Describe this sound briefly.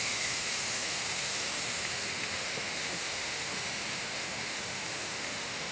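Steak, onions and oil sizzling in a skillet on a canister camp stove as the steak is lifted out.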